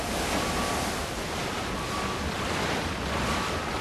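Seawater rushing and gushing in through a ship's breached hull after an iceberg strike, a loud, continuous rush of water. A faint high-pitched tone sounds in short spells over it.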